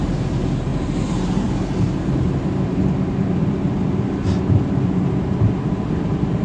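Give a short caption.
Inside the cabin of a small petrol car driving on a rain-wet road: a steady running noise of engine and road.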